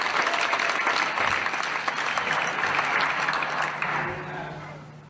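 Audience applauding, a dense steady clapping that fades away near the end and then cuts off abruptly.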